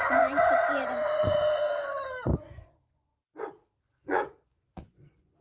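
A rooster crowing once: a long call of about two and a half seconds that drops in pitch at the end. A few short knocks follow.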